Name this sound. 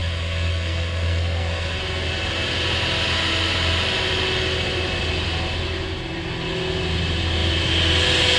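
skid steer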